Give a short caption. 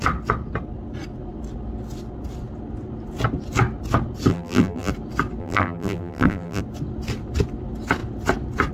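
Chef's knife chopping a white onion on a wooden cutting board.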